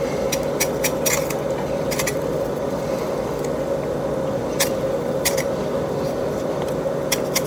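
Hand-held vegetable peeler scraping skin off a potato: faint, short, irregular strokes over a steady low hum.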